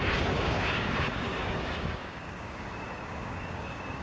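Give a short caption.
Jet airliner engines passing close.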